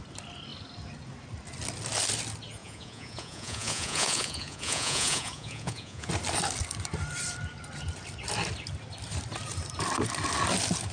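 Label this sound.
handling noise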